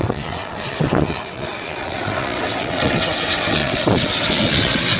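Radio-controlled model aircraft flying overhead: a steady high-pitched motor whine that grows louder in the second half.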